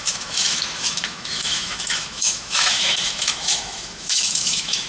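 Light clicks and taps from airsoft pistol parts being handled, about eight at irregular intervals.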